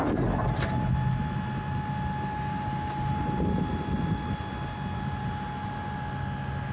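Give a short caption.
Latch clicks.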